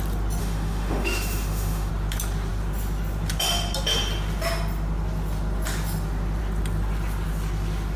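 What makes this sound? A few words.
headlight shell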